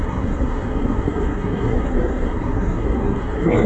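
A steady low background hiss, then near the end a sudden loud whoosh as a full glass of water hits the very hot burning candle wax inside a jack-o'-lantern. The water flashes to steam and throws the wax up into a fireball.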